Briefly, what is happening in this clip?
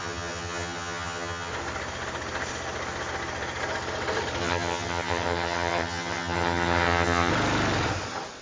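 Honda GX390 single-cylinder engine on a gas pressure washer, running steadily just after a pull start.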